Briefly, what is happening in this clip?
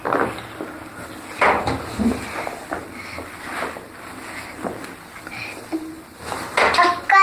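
Irregular knocks and clatter of a toy excavator banging against a bathtub.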